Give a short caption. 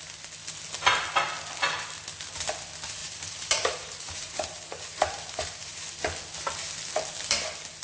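Wooden spatula stirring and scraping rice around a nonstick wok, with sharp knocks and scrapes against the pan over the sizzle of hot oil.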